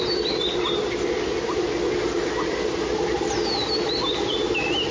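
A bird singing a run of high chirping notes that step down in pitch, once at the start and again about three and a half seconds in, over a steady low hum.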